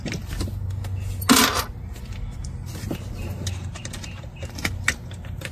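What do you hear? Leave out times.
Scattered small metallic clicks and clinks of a stubby Phillips screwdriver turning out the screws of a Shurflo water pump's pressure switch housing.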